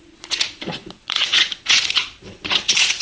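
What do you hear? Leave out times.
A thin clear plastic bag crinkling as it is handled and opened to take out satin bows, in several bursts of crackling.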